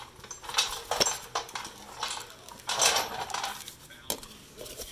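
Metal clinking and rattling in a few short bursts, with sharp clicks about a second in and near the end: tools and parts being handled at a car's front wheel hub and brake assembly.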